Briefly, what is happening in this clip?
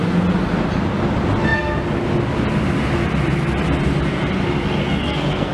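Steady traffic noise of buses, cars and motorcycles passing close by.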